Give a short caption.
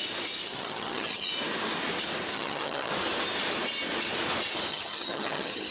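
Freight cars rolling past at close range: steady wheel-on-rail rumble and rattle, with high-pitched wheel squeal and scattered wheel clicks. The cars are centerbeam flatcars loaded with wrapped lumber, a boxcar and tank cars.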